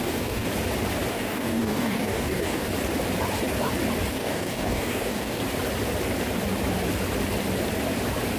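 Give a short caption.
Mountain stream running steadily over rocks, an even rush of water.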